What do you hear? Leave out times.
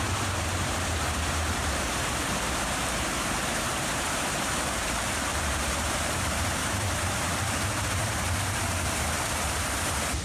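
Waterfall and creek water rushing: a loud, steady wash of falling water with a low rumble underneath.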